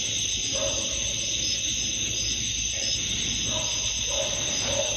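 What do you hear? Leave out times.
Night-time insect chorus, crickets trilling steadily at a high pitch.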